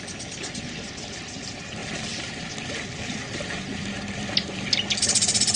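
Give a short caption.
A black retriever dog wading through shallow water, splashing in repeated bursts.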